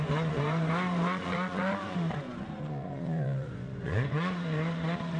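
Ski-Doo Summit two-stroke snowmobile engine revving as the sled rides by, its pitch wavering up and down on the throttle. About two seconds in, the pitch sinks as the throttle eases off, then it climbs sharply again and holds.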